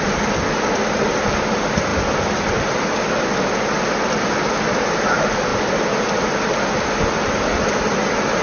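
Heavy downpour on a flooded street: a dense, steady hiss of rain and running floodwater.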